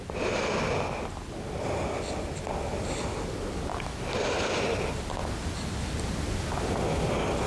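A woman's slow breathing heard close on a clip-on microphone: three soft breaths, one near the start, one about four seconds in and a fainter one near the end, with a few small clicks and rustles from her moving on the mat.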